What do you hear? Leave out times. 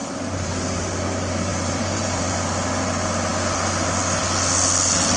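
Diesel engines of a Komatsu PC200 hydraulic excavator and dump trucks running steadily as the excavator digs and loads soil.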